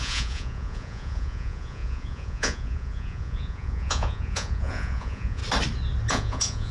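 About six short, sharp clicks and knocks as the Suzuki 6 hp outboard's metal clamp bracket is worked on a wooden 2x4 stand, over a steady low hum.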